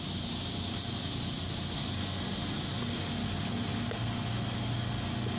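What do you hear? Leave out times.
Outdoor summer ambience.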